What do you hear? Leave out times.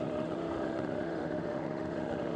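Chainsaw engine running steadily, its pitch swelling a couple of times.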